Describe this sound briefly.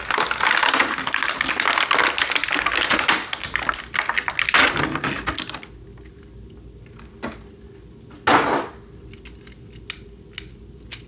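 Plastic toy packaging being handled and pulled apart by hand: dense rapid crinkling and clicking.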